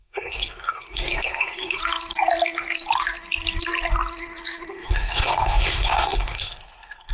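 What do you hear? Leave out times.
Egg yolks and melted chocolate being whisked together in a glass bowl.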